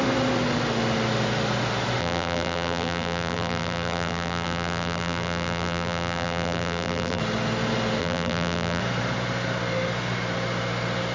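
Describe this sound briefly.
Case IH Maxxum CVX tractor engine running under load while pulling a five-furrow plough. Its pitch rises and falls several times as the engine speed changes, over a steady low hum.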